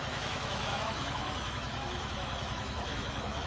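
Steady low rushing noise of a gas burner flame heating a kettle, with faint voices under it.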